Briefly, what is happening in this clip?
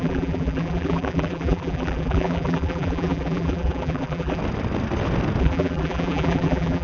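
Vehicle driving along, heard from inside the cab: steady engine and road noise with a rumbling low end.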